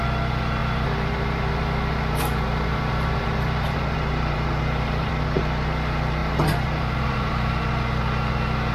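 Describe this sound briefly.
Wolfe Ridge 28 Pro log splitter's small gas engine running steadily, with a few sharp cracks and knocks from the wood being split.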